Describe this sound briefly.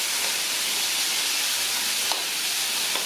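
Horse mackerel frying in hot oil in a wok: a steady sizzle, with a metal ladle stirring through it.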